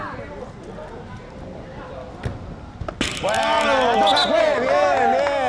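Players calling and shouting during a small-sided football match, several raised voices overlapping loudly from about halfway through, just after a sharp knock like a ball being kicked.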